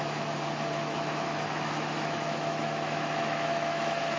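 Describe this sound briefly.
Dronningborg Dania D950 combine harvester running while harvesting barley: a steady mechanical din of engine and threshing works, with a constant high whine over it.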